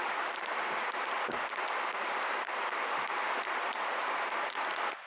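Steady hiss of blizzard wind outdoors, dotted with many sharp irregular ticks. It cuts off suddenly about five seconds in, giving way to quiet room tone.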